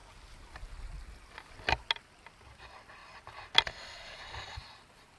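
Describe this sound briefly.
Footsteps and rustling through dry grass and scrub, with several sharp clicks.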